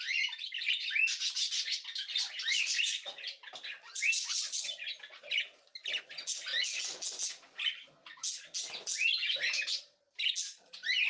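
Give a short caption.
Budgerigars chattering and warbling: a fast, continuous run of high chirps and squawks.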